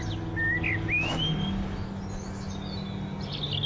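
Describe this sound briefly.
Woodland birds chirping and singing in scattered phrases of short rising and falling calls.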